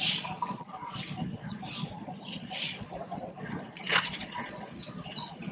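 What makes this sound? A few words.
animal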